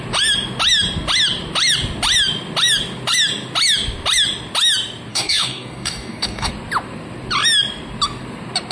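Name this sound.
parakeet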